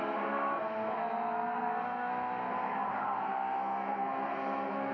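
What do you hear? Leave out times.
Racing car engines at full throttle.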